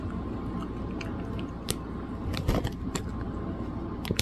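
Chips being crunched and chewed: scattered crisp crunches, with louder clusters about two and a half seconds in and again near the end.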